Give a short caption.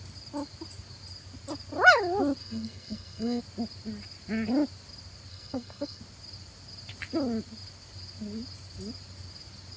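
Shetland sheepdog puppies vocalising as they play-wrestle.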